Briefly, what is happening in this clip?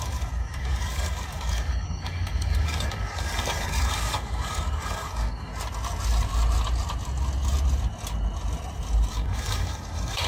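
WPL B-1 1/16 RC military truck driving over paving and a ramp: its small electric motor and gearbox whine steadily under scraping and rattling from the tyres and chassis.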